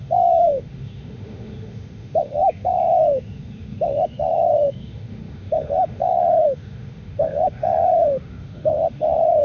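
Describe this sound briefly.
Spotted dove cooing loudly and persistently, its low coos coming in quick runs of two to four notes over and over: the calling of a decoy dove used to lure wild spotted doves. Faint chirps from small birds sound in the background.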